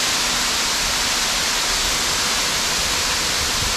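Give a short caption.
A steady, even hiss like rushing water.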